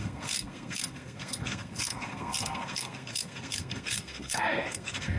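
Ratchet wrench clicking in short strokes, a few clicks a second, as the oil filter cover bolts on a Suzuki GSX-S125 engine case are tightened. A short rustle about four seconds in.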